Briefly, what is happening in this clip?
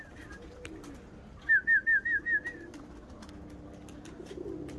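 A songbird singing nearby.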